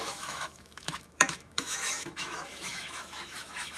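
Black plastic spoon stirring diced vegetables through a thick roux gravy in a frying pan, scraping along the pan, with a few sharp knocks against it, the loudest about one and a half seconds in.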